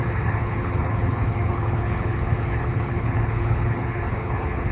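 Steady low rumble of a commuter train pulling away, its EMD F59PHI diesel locomotive running under power, with a thin steady tone above it.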